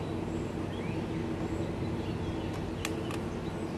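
A small screwdriver starting a screw in the Marchant calculator's metal frame, with a single sharp click about three seconds in and a few fainter ticks, over a steady low hum and faint bird chirps.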